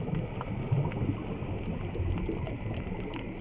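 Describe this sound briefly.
Muffled underwater rushing and gurgling, typical of a diver breathing through a regulator and exhaling bubbles.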